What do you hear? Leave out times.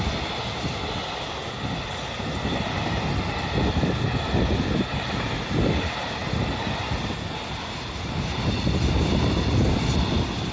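Freight train hauled by a JR Freight EF210 electric locomotive passing through a station at speed.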